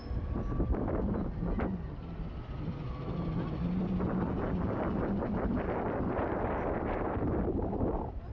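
Running noise of a moving vehicle carrying the camera, with wind buffeting the microphone. A rushing noise swells about four seconds in and stays loud to the end.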